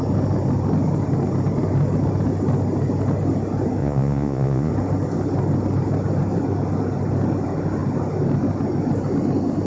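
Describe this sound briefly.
Cabin noise of an ATR 72-500 turboprop in flight, heard from a window seat beside its Pratt & Whitney PW127 engine and six-bladed propeller.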